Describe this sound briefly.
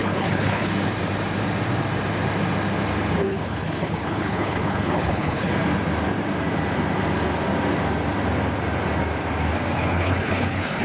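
Diesel passenger train running alongside the platform: a steady low engine hum.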